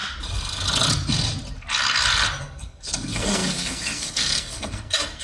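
Rasping, breathy vocal noises made close into a handheld microphone and amplified, in several bursts of one to two seconds each with short breaks between.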